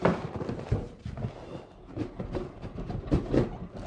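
A large cardboard box being lifted and slid up off its contents, the cardboard scraping and rustling with several short knocks. The loudest knocks come just after the start and again about three and a half seconds in.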